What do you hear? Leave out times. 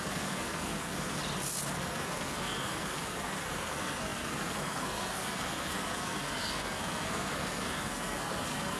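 A parked vehicle's engine idling with a steady low hum, with a few faint short high chirps over it.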